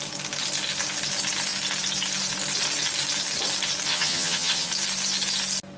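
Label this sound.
sizzling ghee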